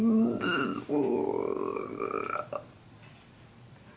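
A woman's soft, wordless voice sounds, drawn out and trailing off, then near silence from about three seconds in.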